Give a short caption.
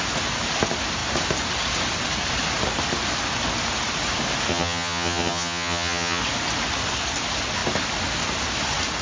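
Steady rain falling, with many separate drops striking close by and water dripping off an awning edge.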